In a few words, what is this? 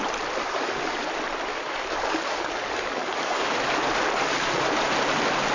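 river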